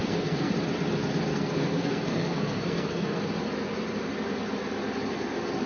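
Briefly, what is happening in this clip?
New Holland T6050 tractor's six-cylinder diesel engine running steadily under way, heard from inside the cab.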